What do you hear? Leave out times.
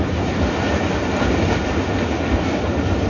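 Steady running noise of a passenger train in motion, heard from an open coach window: the coach's wheels rolling on the rails with a continuous rumble and rush.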